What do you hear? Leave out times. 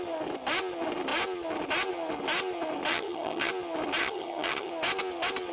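Sport motorcycle engine bouncing off its rev limiter.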